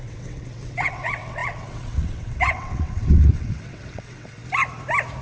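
A dog barking in short yaps: three quick barks about a second in, a single one shortly after, and three more near the end. A low rumble about three seconds in is the loudest sound.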